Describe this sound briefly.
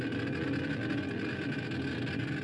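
A band rehearsing an improvised psychedelic piece: a thick noisy wash over low bass notes, with a steady high whistling tone running through.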